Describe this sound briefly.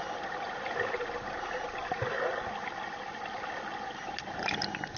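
Underwater sound of a swimming pool heard through a camera's waterproof case: a steady faint hum with a few held tones.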